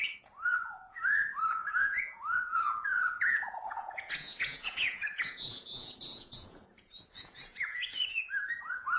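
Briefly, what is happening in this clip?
White-rumped shama singing: fast runs of clear, shrill whistled notes that slide up and down in pitch.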